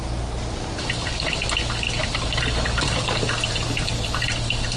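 Kitchen ambience: a steady low hum, with many irregular small ticks and clinks beginning about a second in.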